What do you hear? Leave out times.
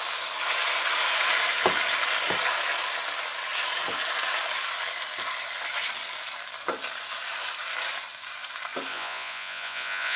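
Mahi-mahi fillet sizzling steadily in oil in a nonstick frying pan, with a few short sharp clicks and scrapes of a spatula against the pan.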